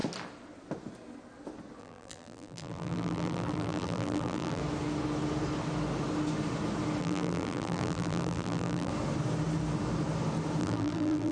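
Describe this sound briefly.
Footsteps on a hard floor.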